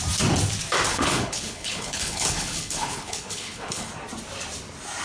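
Two Labrador retrievers playing, paws and claws scuffling on a wooden floor, with a few sharp knocks, the loudest about a second in, before the scuffling fades.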